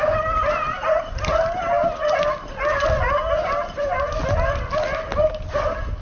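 A pack of beagles baying as they run a swamp rabbit, several hounds crying at once in a continuous overlapping chorus.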